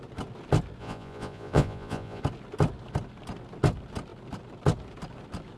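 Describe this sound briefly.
A car's turn-signal flasher clicking steadily.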